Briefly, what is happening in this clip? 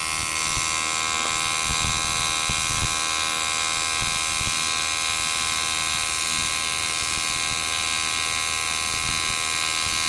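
AC/DC TIG welder (Topgun 215E) running an AC arc along aluminium: a loud, steady electric buzz with a hiss over it, held without a break through a long weld bead.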